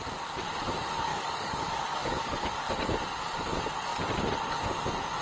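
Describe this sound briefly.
Wind buffeting the microphone of a camera mounted on a moving road bicycle, over the steady rush of riding on asphalt.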